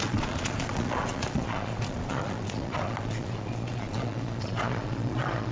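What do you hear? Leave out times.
Paint mare's hooves falling at a walk on the dirt footing of an indoor arena, in an uneven series of soft strikes, over a steady low hum.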